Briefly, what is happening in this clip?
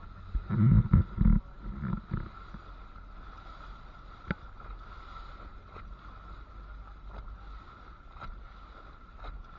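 Water slapping and gurgling against a small boat's hull as it moves slowly over a light chop, heard from close to the waterline.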